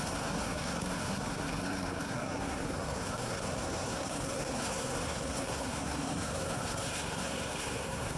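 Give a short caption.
PLOW GC410 petrol push lawn mower's small engine running steadily while mowing grass and weeds, its pitch sagging slightly a couple of times.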